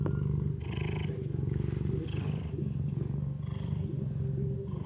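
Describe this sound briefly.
A domestic cat purring, the low purr pulsing in and out with each breath.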